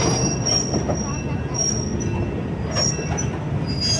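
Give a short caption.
Railroad cars rolling along the track, heard from an open gondola car: a steady rumble with scattered clicks from the rails.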